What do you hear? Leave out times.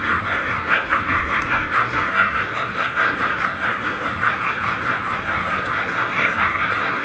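HO scale model freight train of hopper wagons rolling along the track.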